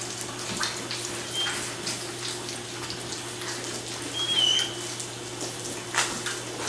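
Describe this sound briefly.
A litter of three-week-old Labrador retriever puppies lapping and slurping wet gruel from shallow pans: a busy, continuous patter of small wet smacks and clicks.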